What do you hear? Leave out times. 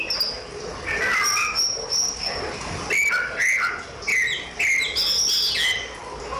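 Caged tledekan flycatcher singing: phrases of short, clear whistled notes that slide up and down, repeated with brief pauses.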